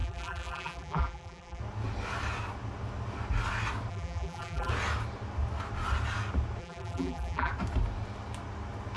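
Kitchen knife slicing raw bacon on a wooden chopping board: a run of short scraping strokes of the blade through the rashers onto the wood. There are sharp knocks on the board near the start, about a second in and near the end, over a low steady hum.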